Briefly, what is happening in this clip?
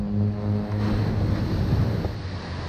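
Surf washing onto the beach with wind buffeting the microphone.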